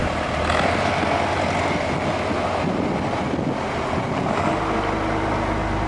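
Engine noise in the street with wind on the microphone. A steady drone that turns into a lower, even engine hum about three-quarters of the way through.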